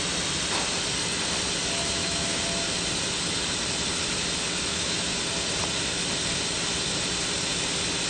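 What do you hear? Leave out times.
Homemade backyard snow gun hissing steadily as it sprays compressed air and high-pressure water through its nucleator and fan nozzles, making snow.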